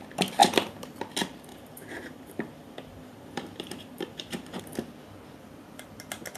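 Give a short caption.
Scattered light clicks and taps of small parts of an electric iron being handled during repair, ending in a quick flurry of small ticks.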